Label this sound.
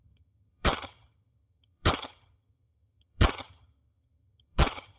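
pistol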